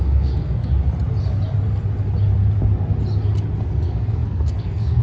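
Steady low background rumble with faint, short high-pitched chirps scattered through it.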